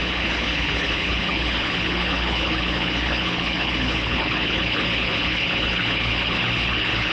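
Diesel engine of a Mercedes-Benz Unimog U 423 running steadily as the truck and its trailer roll slowly forward.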